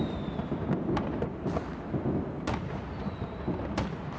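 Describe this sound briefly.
Fireworks.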